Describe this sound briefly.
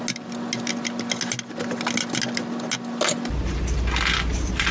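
Food-prep clicks and taps: a metal spoon clinking in a small glass bowl and a knife tip pricking thick pork loin steaks on a stainless steel tray, in a run of sharp clicks.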